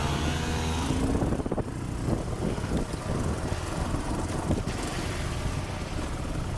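Off-road motorcycle engine running under way along a rough, wet gravel trail, its note climbing in the first second or so, mixed with a steady rush of wind and rattling from the stony surface.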